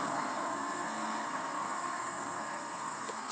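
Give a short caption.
Crickets trilling steadily at a high pitch.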